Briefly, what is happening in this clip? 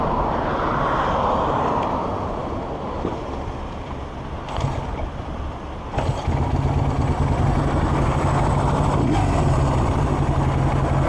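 Honda CL175 parallel-twin engine.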